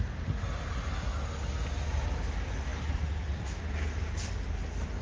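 Freight train rolling past, a steady low rumble with faint clicks of wheels on the rails.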